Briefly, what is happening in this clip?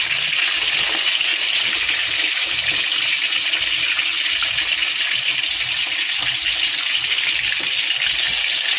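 Marinated chicken heads and chicken pieces deep-frying in hot oil in a wide pan.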